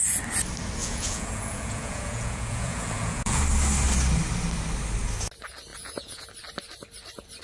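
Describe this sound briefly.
Black rubber hand-bulb pump of an inflatable cervical neck traction collar being squeezed.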